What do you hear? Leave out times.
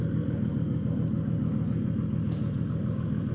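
Brown-tabby-and-white cat purring steadily while being stroked, a low rapid pulsing rumble, with a few faint clicks over it.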